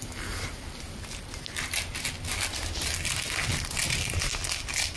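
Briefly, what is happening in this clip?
A dog mouthing and tugging at a plush toy: the fabric rustles and crinkles in repeated short, scratchy bouts at irregular intervals.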